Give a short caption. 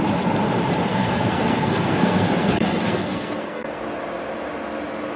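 Passenger train coaches rolling slowly past along a station track: a steady rumble of wheels on rails with a few sharp clicks.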